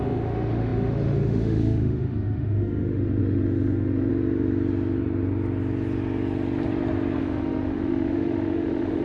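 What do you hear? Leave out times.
Interstate highway traffic: continuous tyre and engine noise of passing vehicles.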